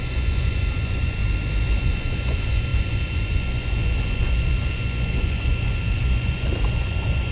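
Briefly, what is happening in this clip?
Steady low rumble of a fishing boat's engine, overlaid by a steady high-pitched mechanical whine.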